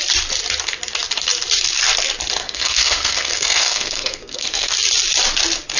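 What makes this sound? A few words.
foil wrapper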